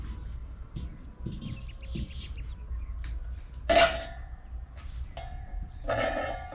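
A brass cooking pot set down on a clay stove: a single metal clank with a short ringing tail about three and a half seconds in, amid a few light clicks of utensils.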